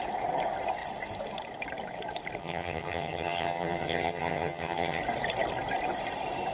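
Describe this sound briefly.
Muffled underwater bubbling and gurgling from scuba divers' exhaled bubbles and regulator breathing, picked up through an underwater camera housing.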